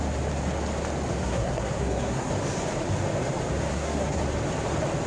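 Steady rush of fast-flowing water in a concrete irrigation channel, with wind rumbling unevenly on the microphone.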